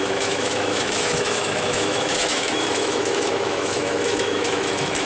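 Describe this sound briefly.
Hoover upright vacuum cleaner running steadily, its motor drone carrying a couple of steady tones. Scattered sharp clicks and rattles come as bits of test debris, beads and grit, are sucked up through the floor nozzle.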